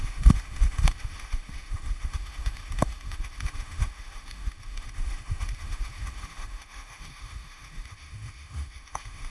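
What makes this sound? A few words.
microphone wind noise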